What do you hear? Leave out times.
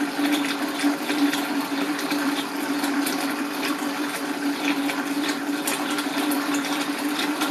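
A steady mechanical hum with a constant crackling, watery hiss over it.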